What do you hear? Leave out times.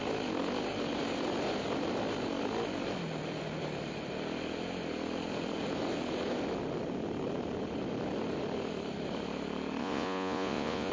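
A 2006 Yamaha YZ450F's single-cylinder four-stroke engine running under way on a dirt trail, loud and steady.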